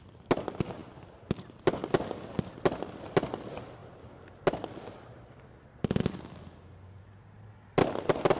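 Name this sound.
fireworks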